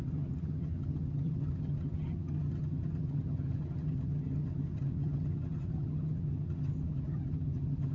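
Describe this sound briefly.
Steady cabin noise inside an Airbus A330 airliner on its descent: the low, even drone of the engines and the airflow past the fuselage, with a faint low hum under it.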